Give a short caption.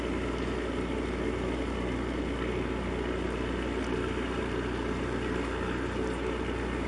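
Container ship's diesel engines running steadily: an even, low hum that holds at one level throughout.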